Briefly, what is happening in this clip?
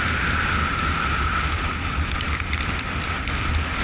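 Rushing wind over a helmet-mounted action camera's microphone during a fast downhill ski run, mixed with the hiss of skis sliding over snow.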